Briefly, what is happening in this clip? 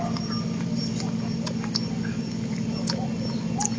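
A baby monkey chewing and biting into a banana: faint, scattered small clicks and smacks over a low steady hum.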